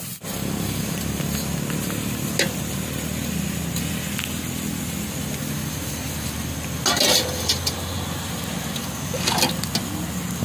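Metal utensils clinking now and then over a steady low rumble, with the loudest clatter about six and a half seconds in, as pots and plates are handled for washing.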